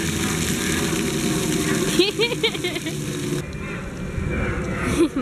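Splash-pad ground fountain jet spraying water, a steady loud rush of water that stops abruptly about three and a half seconds in. After that, wind rumbles on the microphone.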